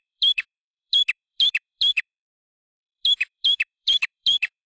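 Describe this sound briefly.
Male red-headed prenjak (a rufous-headed tailorbird) calling in short phrases of two to four loud, sharp notes, each note falling in pitch.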